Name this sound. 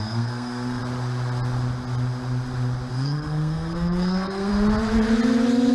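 quadcopter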